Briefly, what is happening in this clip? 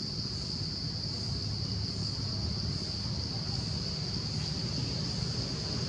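Steady outdoor background: a constant high-pitched buzz over a low rumble.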